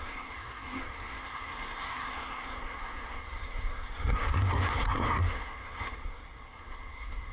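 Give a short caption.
Water sloshing against a plastic sit-on-top kayak, with paddle splashes now and then as it is paddled through the chop.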